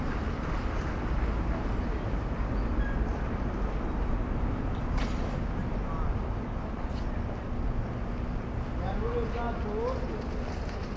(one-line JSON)
{"title": "Frederiksholms Kanal, København, Denmark - Pedestrians along canal", "date": "2017-03-22 16:47:00", "description": "Pedestrians and cyclists. City murmur.\nPiétons et cylistes. Rumeur de la ville.", "latitude": "55.68", "longitude": "12.58", "altitude": "3", "timezone": "Europe/Copenhagen"}